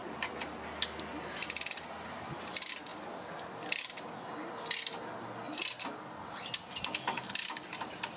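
Metal clicks and clinks of a hand tool working a rear disc-brake caliper as it is spread to push the single piston back, with a fast run of clicks about one and a half seconds in. A steady low hum runs underneath.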